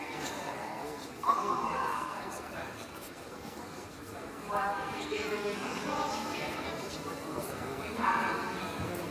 Soundscapes > Urban
Recorded on an iPhone SE.